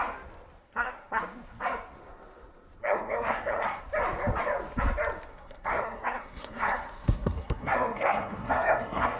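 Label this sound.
dog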